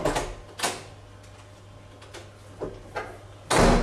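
A hotel room door being shut: a quick cluster of clicks and knocks at the start, then a louder knock with a deep thud near the end.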